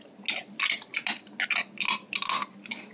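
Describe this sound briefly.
Golden retriever crunching and chewing pistachios in their shells.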